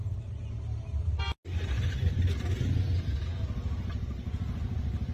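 Motorcycle and car engines idling in a queue of traffic, with a short horn toot about a second in. The sound drops out for a split second just after it.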